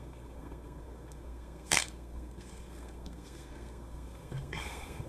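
Someone gulping soda from a plastic bottle, with soft swallows coming about three times a second and one sharper click about one and a half seconds in.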